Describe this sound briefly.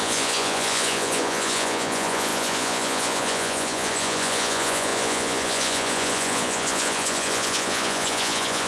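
Freight train's boxcars rolling past close by, their steel wheels clicking over the rail joints in a steady, continuous clatter.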